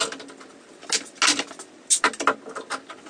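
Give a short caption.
F-style bar clamps being fitted and tightened on a glued-up stack of plywood: scattered clicks, knocks and metallic rattles as the jaws slide along the bars and bump the wood. There are a few longer scraping bursts.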